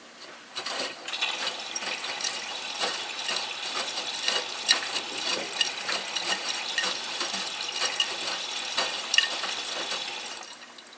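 Miele Touchtronic W3033 front-loading washing machine taking in water, a jet spraying and splashing into the drum. It starts about half a second in and cuts off shortly before the end.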